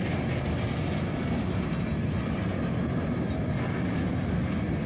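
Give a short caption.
Open-top gondola freight cars of a Ferromex freight train rolling past close by: the steady rolling noise of steel wheels on the rails.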